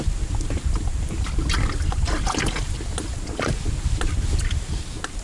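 Low rumble of wind and water lapping around an inflatable boat, with small metal clicks of treble hooks and split rings being fitted to a large pike lure; one sharper click a little after halfway.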